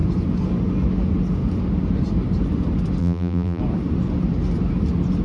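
Steady cabin noise of an Airbus A321-211 on departure: its CFM56 turbofan engines and the rushing airflow, heard from inside the cabin as an even rumble with a constant low hum.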